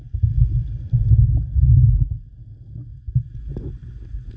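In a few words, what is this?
underwater water noise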